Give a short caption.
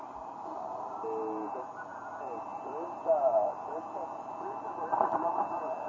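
Amateur shortwave receiver tuned in lower sideband across the 40-metre band in 1 kHz steps.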